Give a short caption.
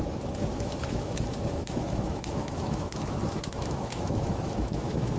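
Wood fire crackling in a fireplace, with many small sharp pops over a steady low rumble.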